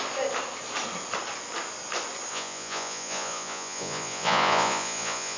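Horse trotting on the dirt footing of an indoor arena: steady hoofbeats, about two to three a second. A short, loud burst of noise comes near the end and is the loudest sound.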